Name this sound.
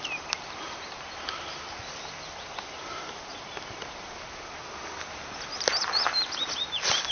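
bird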